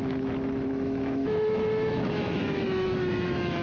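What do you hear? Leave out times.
Sport motorcycle engine heard from on board under wind rush, holding steady revs for long stretches. The note falls and climbs again as the throttle eases and opens through the bends, with a few sudden drops at gear changes.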